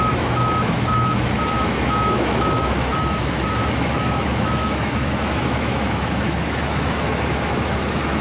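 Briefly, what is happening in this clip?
Band sawmill running steadily while a log is fed through the blade.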